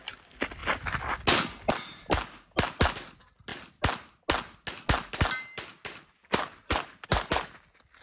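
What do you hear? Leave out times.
CZ Shadow 2 pistol fired fast through an IPSC stage: a string of sharp shots, mostly in quick pairs, with short breaks between groups as the shooter moves between positions.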